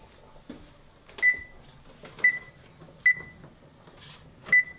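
Electric range's oven control panel beeping as its keys are pressed to set the broiler to high: four short, single-pitched beeps at uneven intervals.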